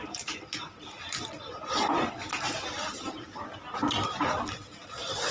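Crisp lettuce leaf crinkling and tearing between fingers, then fingers picking at grilled fish flesh and folding it into lettuce, with scattered small clicks. Two brief louder sounds come about two and four seconds in.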